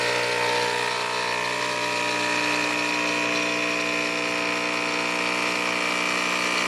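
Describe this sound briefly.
Capsule coffee machine's pump running steadily as it brews coffee into a mug, a loud, even buzzing hum.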